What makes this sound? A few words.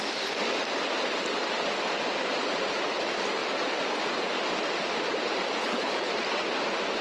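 river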